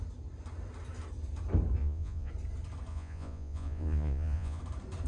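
Passenger lift car travelling with a steady low rumble from its drive, with a single clunk about one and a half seconds in.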